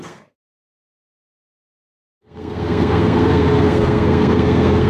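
Dish and cutlery clatter fades out into about two seconds of silence. Then the steady cabin noise of a car on the road fades in: a low engine and tyre drone with a constant hum above it.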